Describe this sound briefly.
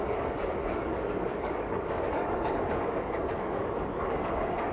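Kawasaki R160B subway car with Siemens propulsion running on the rails, wheels clicking over rail joints under a steady rumble.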